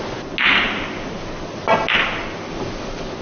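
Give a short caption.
Snooker balls and cue clicking: a handful of sharp clacks with a brief ringing tail.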